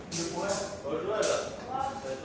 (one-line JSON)
{"title": "Restaurant scolaire, collège de Saint-Estève, Pyrénées-Orientales, France - Restaurant scolaire, nettoyage", "date": "2011-02-17 15:00:00", "description": "Dans la cantine.\nÀ l'heure où finit le nettoyage.\nPreneur de son : Nabil.", "latitude": "42.71", "longitude": "2.84", "altitude": "51", "timezone": "Europe/Paris"}